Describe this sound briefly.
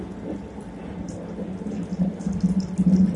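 Motor-driven rotary oil press (chekku) running, with a steady hum and a wet, liquid sound from the pestle working the oily seed paste.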